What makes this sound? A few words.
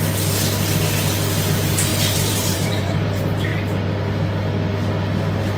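water tap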